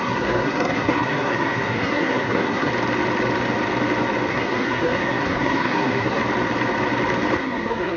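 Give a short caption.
Wood lathe motor running steadily at speed while 600-grit sandpaper is held to the spinning snakewood pen blank.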